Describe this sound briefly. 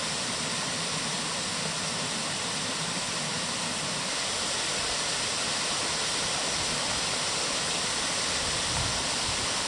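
Small forest stream flowing: a steady, even rush of water that neither rises nor falls.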